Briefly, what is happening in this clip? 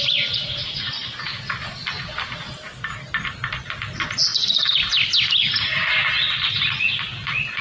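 Birds singing.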